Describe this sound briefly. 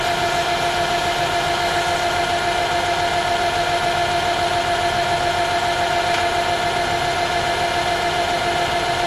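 Metal lathe running steadily at speed with a constant whine, turning the steam-engine piston while it is sanded down with fine paper to fit its cylinder.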